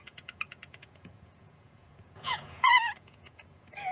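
A woman laughing: a high-pitched burst that breaks into a quick run of short pulses of laughter, then after a quieter stretch another loud, high squealing laugh about three seconds in.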